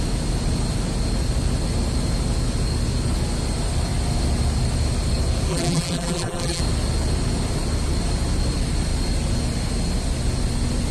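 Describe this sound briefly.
Engine-room machinery of a container ship, with the diesel auxiliary engines running. It makes a loud, unchanging drone with a thin high whine held steadily over it.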